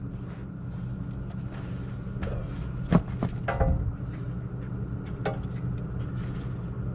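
Sharp metallic clanks and taps as hand tools and brake parts are worked at the front wheel hub, caliper and rotor of a Ford F-350, the loudest two about three and three and a half seconds in, one ringing briefly. A steady low hum runs underneath.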